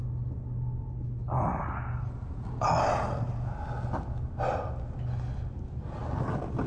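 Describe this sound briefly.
A person breathing hard under a cloth hood.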